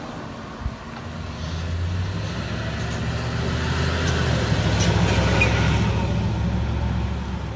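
A road vehicle passing by: its sound builds over several seconds, peaks about two-thirds of the way through and fades, over a steady low hum.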